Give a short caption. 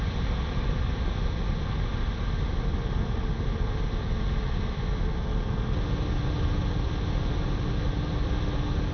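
Steady, unbroken roar of F/A-18 jet engines mixed with rushing air noise on an externally mounted camera in close-formation flight, with a faint steady hum running through it.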